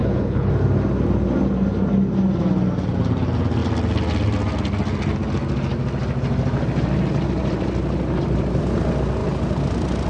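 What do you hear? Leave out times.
Single-engine WWII propeller warplane flying low overhead, its engine droning steadily.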